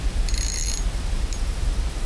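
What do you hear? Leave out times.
Fishing reel cranked in four short bursts, a gritty mechanical whir as line is reeled in. A steady low rumble of wind on the microphone runs underneath.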